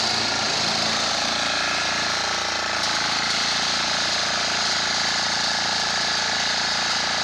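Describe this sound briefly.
Small engine of a walk-behind power reaper running steadily at constant speed while its cutter bar mows through standing crop.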